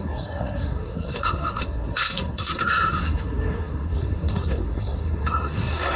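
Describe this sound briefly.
A person eating ramen, slurping noodles from a stainless steel cup in several short, hissy slurps, over a steady low background rumble.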